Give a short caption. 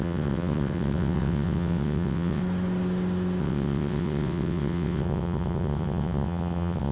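Single-engine light aircraft's piston engine and propeller heard from the cockpit.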